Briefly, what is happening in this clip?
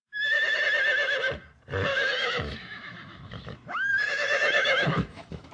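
A horse whinnying.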